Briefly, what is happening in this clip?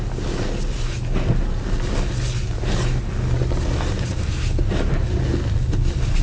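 Crushed, powdery gym chalk being crumbled and rubbed by hand, giving soft, irregular crunches and dry rustling over a steady low hum.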